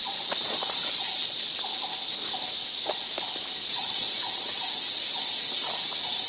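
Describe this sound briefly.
Daytime rainforest insect chorus: a dense, steady high-pitched shrilling and buzzing from many insects at once.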